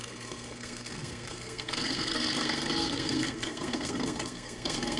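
A fast, steady mechanical clatter, like a small machine running. It gets louder with a whirring tone about two seconds in, eases, then swells again near the end.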